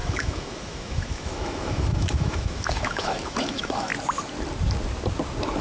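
Kayak paddle strokes: the blades dipping into the water, with water dripping and trickling off them in scattered small drips and splashes.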